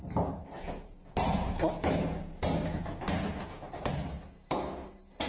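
A series of sharp thumps, about one every two-thirds of a second, with some voice mixed in.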